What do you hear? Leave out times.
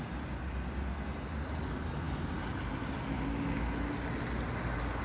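City street traffic.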